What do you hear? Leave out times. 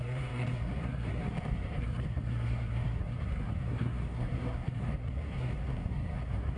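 Bera R1's 200 cc single-cylinder motorcycle engine running while riding, heard from on the bike.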